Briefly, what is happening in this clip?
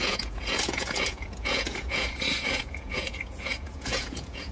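A person chewing a mouthful of Ruffles ridged potato chips.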